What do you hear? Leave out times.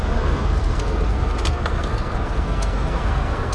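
Busy city road traffic heard from a moving bicycle, with engines running and the wash of passing vehicles.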